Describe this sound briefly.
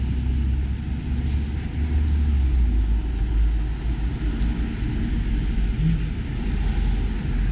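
City street traffic with diesel city buses passing close by.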